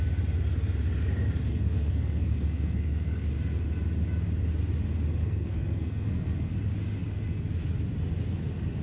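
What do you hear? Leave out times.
A Florida East Coast freight train passing.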